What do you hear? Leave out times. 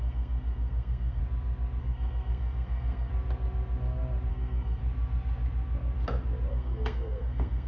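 Plastic truck grille being pressed onto the front end, with several sharp plastic knocks and clicks as it is pushed into its mounting clips.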